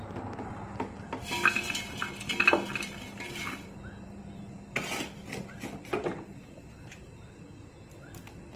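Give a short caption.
Metal spade scooping a gritty potting mix of sand, garden soil and organic fertiliser and tipping it into a pot, filling it for planting.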